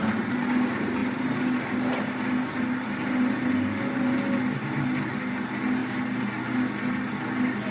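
Vertical slow juicer switched on: a click, then its motor starts at once and keeps running with a steady low hum.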